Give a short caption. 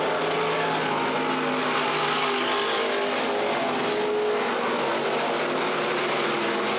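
A pack of dirt-track stock cars racing, several engines running hard at once in a steady, loud din, their overlapping notes shifting in pitch as the cars go around.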